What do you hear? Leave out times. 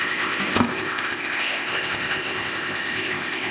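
Small outboard motor on an inflatable dinghy, running steadily under way.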